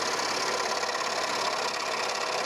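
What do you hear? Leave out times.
Axminster AW405FS scroll saw running, its reciprocating blade cutting through 8 mm plywood with a steady buzz.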